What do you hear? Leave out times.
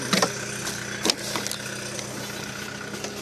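An engine idling with a steady, even hum, broken by a few sharp knocks and clatters as fishing gear is packed into a small aluminium boat.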